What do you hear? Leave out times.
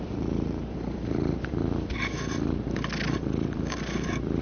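Domestic cat purring right against the microphone: a loud, steady low purr that swells and eases in a regular rhythm.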